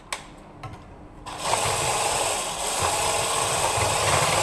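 A few light clicks, then about a second and a half in an electric stick mixer with a whisk attachment starts up and runs steadily with a faint high whine, whisking beaten eggs in a plastic bowl.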